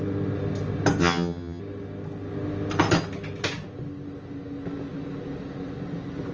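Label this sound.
sewing machine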